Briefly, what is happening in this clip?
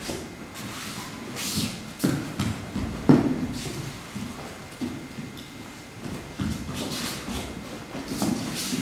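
Bare feet padding and sliding on tatami mats, with practice uniforms swishing and bodies landing on the mats in irregular thuds during a martial arts throwing demonstration.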